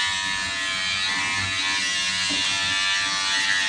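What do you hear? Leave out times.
Electric hair clippers buzzing steadily while cutting hair, with irregular short rasps over the buzz as the blades bite into the hair.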